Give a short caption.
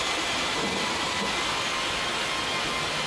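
A steady rushing hiss of background noise, with a faint low hum under it.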